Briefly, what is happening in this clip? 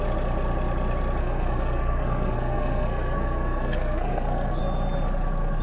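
Kenworth W900's 425 hp Caterpillar diesel idling steadily after a cold start.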